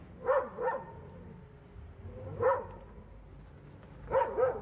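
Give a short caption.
Large white shaggy dog barking repeatedly at something by a parked car, in single sharp barks.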